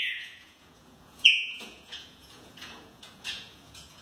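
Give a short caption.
Caged trinca-ferro (green-winged saltator) singing.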